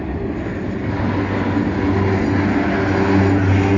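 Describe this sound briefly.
Freight cars of a manifest train rolling past at close range: steel wheels rumbling and clattering on the rails.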